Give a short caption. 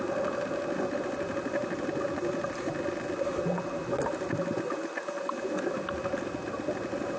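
Underwater scuba dive sound.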